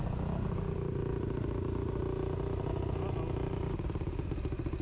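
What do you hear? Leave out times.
Honda Africa Twin's parallel-twin engine running as the bike is ridden, its pitch rising and falling with the throttle.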